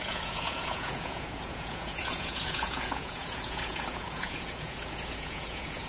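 Water running steadily into a cooking pot of sliced ube (purple yam), filling it to cover the pieces for boiling.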